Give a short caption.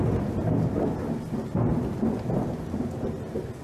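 Thunderstorm: rain falling steadily with rolls of thunder.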